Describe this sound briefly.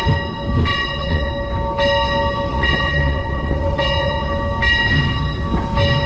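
Steam train running along the track, its wheels rumbling on the rails.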